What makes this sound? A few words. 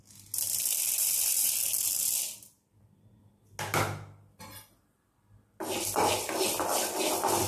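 spoon and pan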